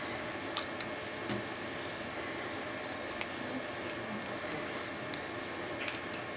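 Small, sharp metal clicks and ticks of a lock pick and tension tool working the pins inside a 60 mm cross-key padlock, irregular and spaced out, with one louder click about three seconds in, over faint hiss.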